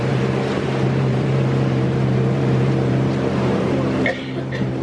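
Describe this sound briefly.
A small passenger boat's engine running steadily underway: a constant low drone with overtones, over a rush of water and wind.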